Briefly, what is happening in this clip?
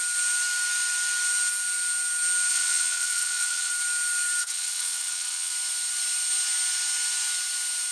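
Wooden letter-opener blade being ground against a spinning 100-grit sanding disc on a wood lathe: a steady, loud rushing hiss with a few steady whining tones.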